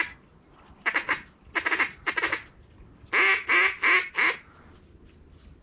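Loud mallard-type quacking: short quacks in quick twos and threes, then four longer, louder quacks that stop about four and a half seconds in.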